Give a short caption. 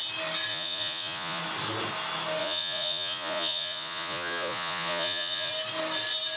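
CNC router spindle milling a grid of 20 mm clamp holes into a plywood spoilboard.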